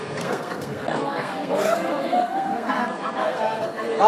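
Overlapping chatter of many people talking at once in a large room, with no single clear voice.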